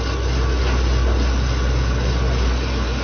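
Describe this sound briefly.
Metal lathe running, its chuck spinning an iron gearbox pinion workpiece as it is machined: a steady mechanical drone with a low hum.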